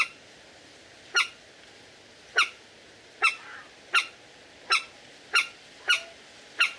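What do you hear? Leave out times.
A common moorhen giving about a dozen short, sharp calls that come faster and faster.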